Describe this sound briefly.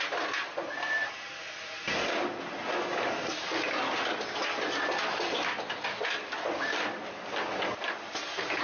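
Automatic power-strip assembly line running: a dense, irregular clatter of machine heads and fixtures clicking and knocking over a steady hiss of air.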